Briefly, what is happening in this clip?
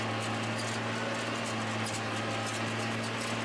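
John Deere 8100 tractor's six-cylinder diesel engine running steadily under load while pulling a disk ripper through the field, heard from inside the cab, with a steady low hum and light rattling throughout.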